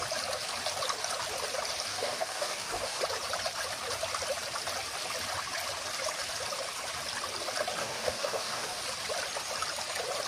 Soundscapes > Nature
Small Stream in a Forest